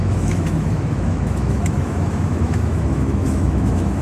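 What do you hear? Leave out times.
Steady city street traffic noise: cars running past with a low rumble, with a few brief high clicks.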